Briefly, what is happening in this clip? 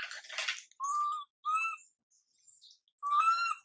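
Baby long-tailed macaque crying.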